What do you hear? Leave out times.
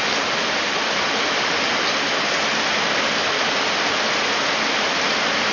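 Heavy, steady downpour of rain on foliage and a muddy dirt road, a dense even hiss.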